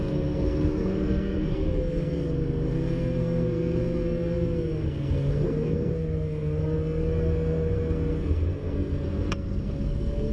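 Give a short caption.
Ski-Doo Summit 154 snowmobile's two-stroke engine running under way at a steady pitch. The throttle eases off and picks up again a few times.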